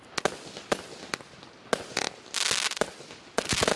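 Klasek Signature 4920 49-shot, 20 mm firework cake firing: a run of sharp bangs roughly every half second, a dense crackling hiss about two and a half seconds in, and a quick cluster of bangs near the end.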